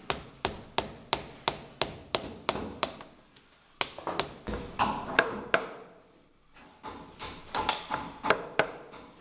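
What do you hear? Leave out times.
Mallet striking a chisel to chop a mortise into a softwood timber beam.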